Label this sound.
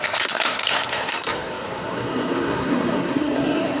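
plastic packaging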